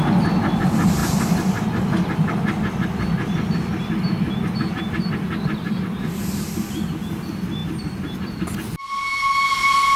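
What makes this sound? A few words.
steam locomotive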